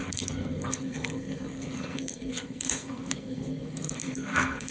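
Fine dissecting scissors snipping through the tough, rubbery tunic of a sea squirt, with soft wet squishing of the flesh. It comes as a few faint, scattered snips, the sharpest a little before the middle and several more close together near the end, over a low steady hum.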